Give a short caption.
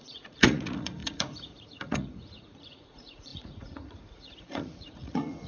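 Sharp snaps and knocks of old, brittle plastic escape-hatch trim being pried and broken off a school bus's roof.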